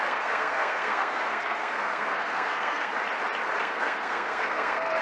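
A large audience applauding, a dense and steady clapping.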